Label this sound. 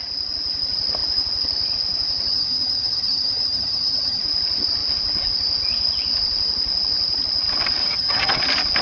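mortar and pestle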